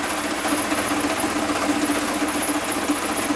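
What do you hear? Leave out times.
Small petrol engine running steadily at speed, powering a cassava grating machine: a steady hum under a dense mechanical rattle.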